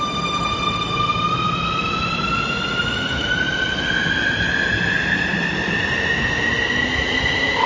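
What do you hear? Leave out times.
Keikyu 1000 series electric train accelerating away from an underground platform.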